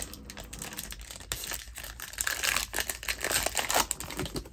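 A trading-card pack wrapper crinkling as it is torn open and handled, a dense crackle that grows loudest past the middle.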